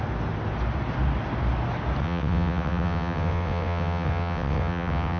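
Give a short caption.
Car engines revving and accelerating hard, one car after another, with rising pitch sweeps as they pull away.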